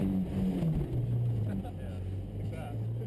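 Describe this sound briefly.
Rock-crawling 4x4's engine pulling at low revs up a rock ledge.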